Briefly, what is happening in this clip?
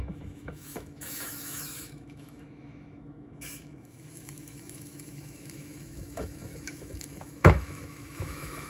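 Kitchen cooking sounds over a low steady hum: sharp knocks of utensils and of the waffle maker being handled.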